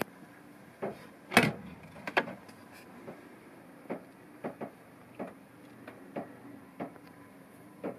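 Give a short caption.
A hinged wooden lid over a stainless steel galley sink being lifted open and handled: a run of wooden knocks and clicks.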